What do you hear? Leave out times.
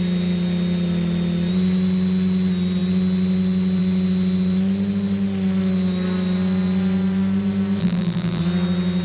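SK450 quadcopter's four motors and propellers heard from the camera on board, a steady drone with a high whine above it, its pitch dipping and rising slightly as the throttle changes.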